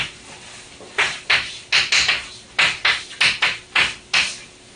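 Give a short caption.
Chalk writing on a blackboard: a run of short, sharp taps and scratches in irregular clusters with brief pauses between them as symbols are written.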